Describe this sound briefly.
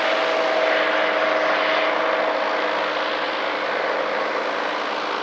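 Light propeller aircraft engines running.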